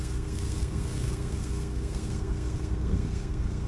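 Honda WT40X trash pump's GX390 engine running steadily at a distance while it pumps pond water to the sprinkler, with wind buffeting the microphone.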